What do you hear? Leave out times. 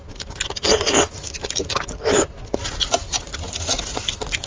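Close-miked eating sounds from braised beef marrow bones: irregular wet chewing and smacking, mixed with clicks and scrapes of a thin metal spoon digging marrow out of the bone.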